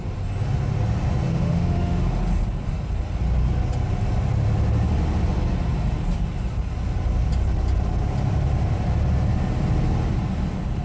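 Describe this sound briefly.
Semi-truck diesel engine and road noise heard from inside the cab while driving, a steady low drone whose engine note changes a couple of times.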